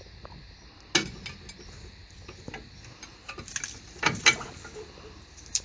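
Scattered metallic clicks and knocks of clutch parts being handled and fitted onto the clutch pack of a New Holland TR96 combine's drive pulley, loudest about a second in and a close pair past the middle, over a low steady hum.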